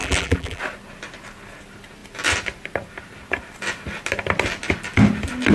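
Plastic battery compartment of a home electrolysis unit being handled: light rustling and taps as a 9V battery is seated and the cover is fitted back on. Near the end come two sharp clicks about half a second apart as the plastic cover is pressed shut.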